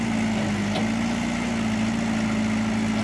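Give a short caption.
Mahindra tractor's diesel engine labouring steadily as it hauls a loaded trailer through deep mud, its pitch wavering up and down with the load.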